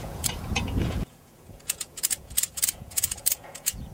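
Ratchet strap being tightened by hand: its ratchet clicking in a quick run of sharp clicks, several a second, as the strap draws a steel rafter plumb. In about the first second a low rumble lies under a few clicks.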